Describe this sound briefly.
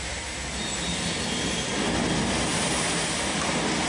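Samsung BD-D6700 Blu-ray player's slot-loading disc drive ejecting a disc.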